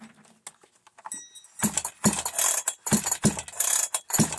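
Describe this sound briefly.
Plastic chainsaw covers and parts being handled and fitted by hand.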